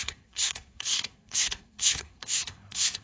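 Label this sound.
ratchet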